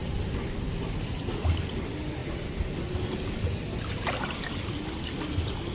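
Shallow muddy water sloshing and trickling as a person wades and stirs through it by hand, with a few small clicks.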